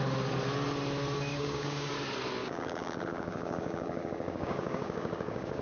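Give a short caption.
Snowmobile engines.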